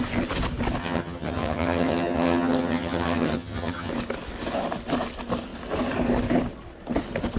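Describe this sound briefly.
Mountain bike rolling down a rough dirt trail: tyre noise over the ground with knocks and rattles from the bike, and wind on the microphone.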